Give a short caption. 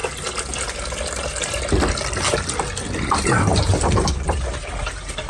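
Water running from a tap into a container as it fills, a steady rush.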